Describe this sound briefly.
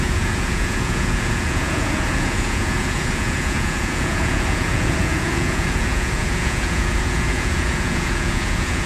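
Heavy machinery at an iron sand processing plant running continuously: a loud, unbroken mechanical noise with a steady high whine over a low rumble, unchanged throughout.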